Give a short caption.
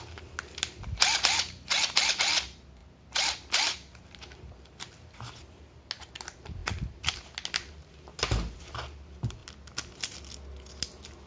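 Hand tools and driver bits being handled at a tool belt: scattered small clicks and clinks of metal, with a few short stretches of rustling from the belt's pouches.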